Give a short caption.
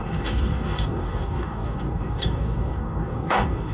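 Metal hand tools being handled beside a steel drip tray.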